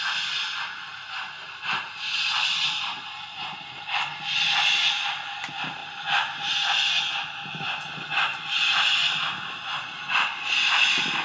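A 00 gauge model steam tank locomotive's DCC sound decoder chuffing at a slow, even beat of hissing exhaust beats, with light clicks from the model train running on the track.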